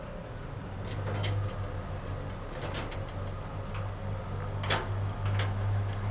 Am Treptower Park, Berlin - factory premises between S-Bahn tracks
self-driving mobile crane vehicle moves on a low-loader
(SD702, Audio technica BP4025)